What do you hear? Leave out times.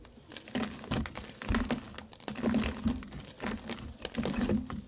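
Soft blocks of gym chalk crushed and crumbled in the hands: dense, irregular crunching and crackling as the blocks break apart into crumbs and powder.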